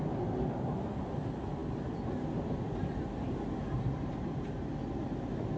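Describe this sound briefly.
Interior running noise of a Siemens-built SMRT C651 metro train in motion: a steady rumble of wheels on rail and the car body, heard from inside the passenger car.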